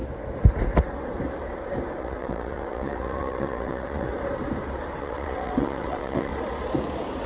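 Fire engine's diesel motor running steadily as the tandem-axle pumper rolls slowly past, with two sharp thumps about half a second in.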